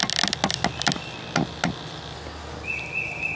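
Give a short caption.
Woodland birds giving short, repeated high chirps at intervals, over a scatter of sharp clicks and taps.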